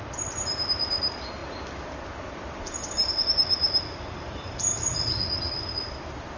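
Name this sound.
songbird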